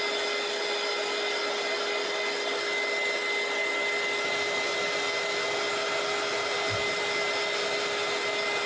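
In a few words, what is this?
heat gun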